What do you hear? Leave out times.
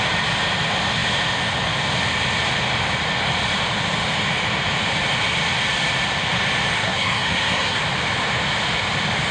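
English Electric Lightning F6's Rolls-Royce Avon turbojets running loud on the ground.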